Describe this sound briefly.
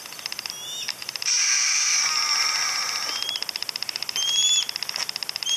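Harris's hawks calling.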